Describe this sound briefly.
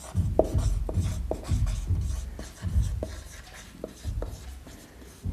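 Handwriting with a pen: short irregular scratching strokes and small taps as a line of working is written out.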